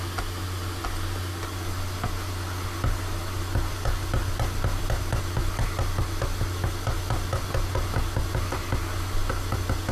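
Irregular quick clicking and tapping of computer input while painting a texture, several clicks a second from about one and a half seconds in, over a steady low electrical hum.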